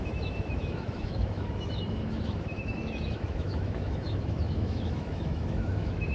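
Outdoor ambience: a steady low rumble, with small birds chirping in short high notes and brief trills scattered through it.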